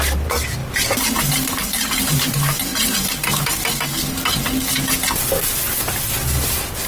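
Metal spatula scraping and clinking against a stainless steel wok as fried rice is stirred and tossed, in quick irregular strokes, over a light sizzle of the rice frying.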